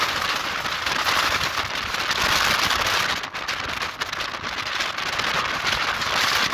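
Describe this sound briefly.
Gale-force storm wind buffeting the microphone: a loud, steady rushing noise that crackles with each gust.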